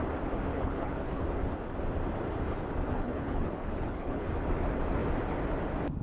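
Motorcycle riding at highway speed: wind rushing over the microphone, with the engine running steadily underneath. About six seconds in, the hiss of the wind cuts off abruptly and the engine is left lower and plainer.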